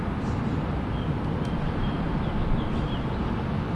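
Low wind rumble on the microphone with a small bird giving short chirps several times, and a single sharp click about one and a half seconds in.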